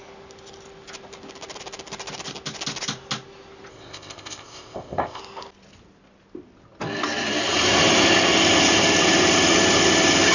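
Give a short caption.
Light clicks and knocks of small metal and wooden parts being handled.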